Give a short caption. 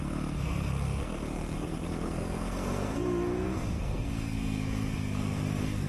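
Dirt bike engine under way on a trail ride, its pitch rising and falling with the throttle.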